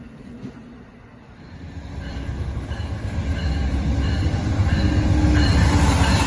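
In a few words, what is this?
passenger train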